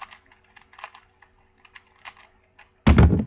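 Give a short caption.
3x3 Rubik's cube being turned fast in the hands: irregular runs of plastic clicks and clacks as the layers snap round.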